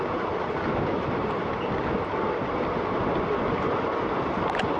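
Passenger train coach running at speed, heard from its open doorway: a steady rush of wheel-on-rail and wind noise. A few sharp clicks come near the end.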